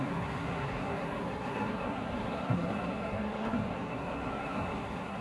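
Steady whine and hum of running aircraft machinery, several fixed tones over a rushing noise, with a few dull knocks about two and a half and three and a half seconds in.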